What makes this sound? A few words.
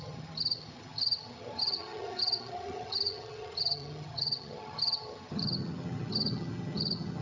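cricket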